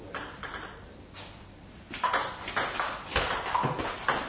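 Table tennis ball clicking off rubber paddles and the table in a rally. A few light taps come first, then from about two seconds in a quick run of hits and bounces a few tenths of a second apart.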